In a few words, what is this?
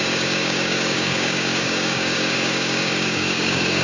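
sawmill engine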